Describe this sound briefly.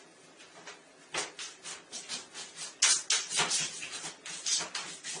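A cat pawing and scratching at a slatted plastic roll-up bathtub cover.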